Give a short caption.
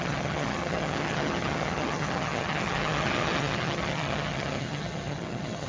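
Sea surf washing on the shore, with wind on the microphone.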